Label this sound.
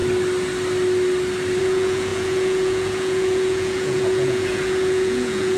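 vacuum blower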